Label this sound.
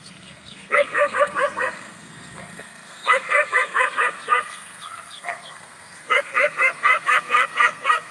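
dog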